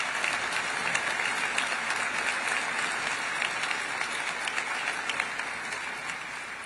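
Audience applause, a steady wash of many hands clapping with a few sharper single claps, dying away over the last two seconds.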